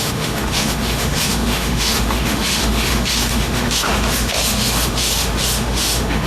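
Soft repeated swishing and rubbing on a hardwood floor, about one or two strokes a second, as a corgi puppy lying flat slides along the boards with a flat floor mop. The sound cuts off abruptly near the end.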